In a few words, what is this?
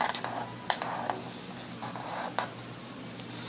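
marker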